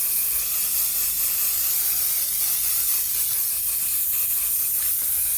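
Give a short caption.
Paint spraying in long, steady spells of hiss.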